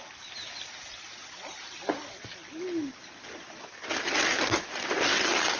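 Footsteps on dry leaf litter and brush rustling, in uneven bursts starting about four seconds in. A faint short call is heard about three seconds in.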